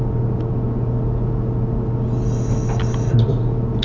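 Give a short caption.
Computer keyboard typing: irregular key clicks in short quick runs as a word is typed, over a steady low hum.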